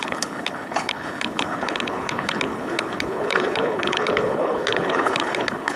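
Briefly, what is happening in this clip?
Mountain bike rolling fast over a rough dirt trail: steady tyre noise with frequent sharp clacks and rattles as the bike jolts over bumps.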